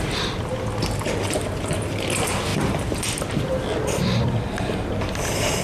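Handling noise as a firefighter's breathing-apparatus face mask and its head straps are pulled on and adjusted: irregular rustling of straps and gear, with several sharp clicks and knocks.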